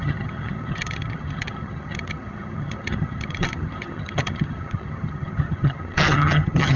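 Steady rushing hum of a spray booth's air extraction, with scattered clicks and knocks of the camera being handled. A loud burst of handling and rubbing noise lasts about a second near the end.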